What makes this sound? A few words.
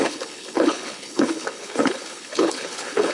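footsteps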